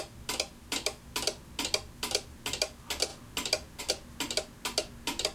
The sound of two antique cuckoo clocks taken on Tascam DR-05 by me.
grandfather-clock, tick, time, clock, cuckoo, ticking, tick-tock